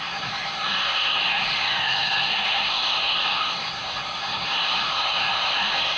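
HO scale model freight train rolling past on the track: a steady whine of several high tones that sets in about half a second in, fades briefly near the middle and returns, over a low hum, with one sharp click near the end.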